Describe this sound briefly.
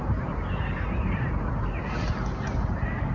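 Outdoor ambience: a low, uneven rumble of wind on the microphone, with faint, scattered calls of distant birds, possibly crows.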